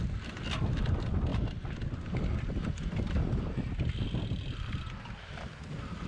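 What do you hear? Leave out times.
Wind buffeting the microphone of a cyclocross bike at race pace, over the rumble of knobby tyres on a rough dirt track, with the bike knocking and rattling over bumps.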